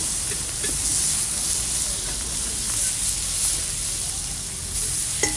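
Kulchas frying in butter on a hot flat griddle (tawa), a steady sizzle, with a few light clicks as they are turned and stacked and a sharper click about five and a half seconds in.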